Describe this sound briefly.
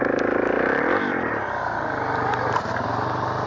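Suzuki DR-Z400S single-cylinder four-stroke dirt bike engine being ridden on a trail, revving up and down.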